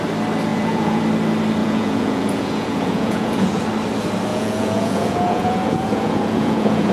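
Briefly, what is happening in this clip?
Keihan 800 series electric train pulling away and gathering speed, heard from inside the driver's cab: low steady motor and running hum.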